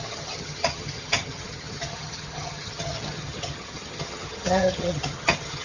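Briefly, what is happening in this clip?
Food sizzling as it fries in a pan, stirred with a cooking utensil that clicks and knocks against the pan now and then.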